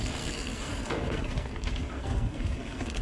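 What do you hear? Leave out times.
Santa Cruz Megatower full-suspension mountain bike rolling fast down a dirt singletrack: steady tyre noise on packed dirt and gravel, with occasional knocks and rattles from the bike over bumps and a low wind rumble on the camera's microphone.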